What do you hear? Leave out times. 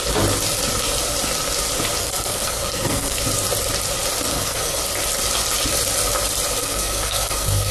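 Sliced onions sizzling steadily in hot mustard oil in an aluminium pressure cooker, frying with the whole spices.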